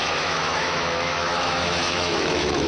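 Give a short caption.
Several speedway bikes' 500cc single-cylinder methanol engines racing together round the track in a loud, continuous drone.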